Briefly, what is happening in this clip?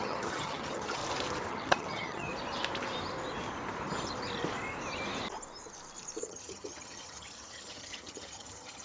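Liquid manure pouring from a plastic watering can and splashing onto mulched garden soil.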